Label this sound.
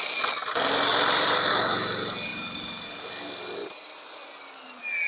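grinder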